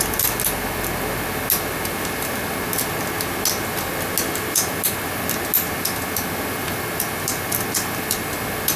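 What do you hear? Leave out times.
Lock pick and tension wrench working the five pin stacks inside a 40 mm brass FTH Thirard Mach 3 padlock: small, sharp metallic clicks and ticks at uneven intervals, now and then several in quick succession.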